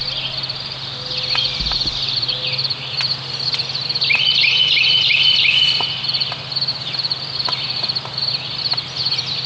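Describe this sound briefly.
Birdsong in the open.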